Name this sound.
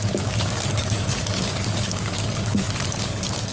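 rain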